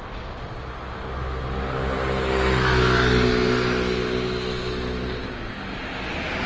Fengshi Rd., Shigang Dist., Taichung City - Next to the factory
Out of the factory, Factory sound, Traffic sound, Bird call, Binaural recordings, Sony PCM D100+ Soundman OKM II
Taichung City, Taiwan, 1 November 2017